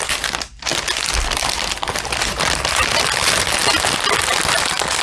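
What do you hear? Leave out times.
Clear plastic bags crinkling as a bundle of small zip bags of diamond-painting drills is handled in its outer wrapping.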